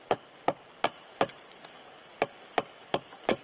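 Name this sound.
axe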